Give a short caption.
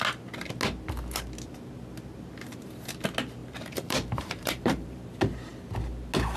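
Trading cards and their packs being handled: scattered sharp clicks, snaps and short scrapes in irregular clusters.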